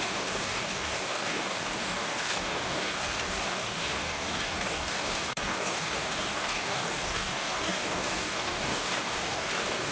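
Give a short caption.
Steady sound of rain falling, an even hiss of drops with no change in level.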